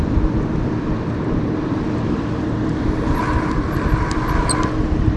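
Wind buffeting the microphone, with a faint steady low hum underneath. From about three seconds in, a Shimano Sahara 5000 spinning reel is cranked for a couple of seconds, a soft gear whir with a few light ticks.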